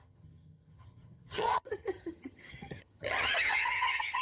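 A faint low hum, a short sudden noise about one and a half seconds in, then from about three seconds in loud, high-pitched, rapid laughter from a person.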